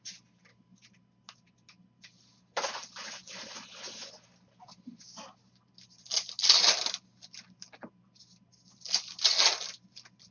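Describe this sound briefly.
A Panini Revolution basketball card box being opened and its foil packs handled and torn open: irregular crinkling, rustling and tearing of wrappers and cardboard, in short bursts with brief pauses.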